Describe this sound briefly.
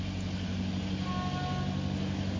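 Diesel engine of a river cargo boat running under way, a steady low drone.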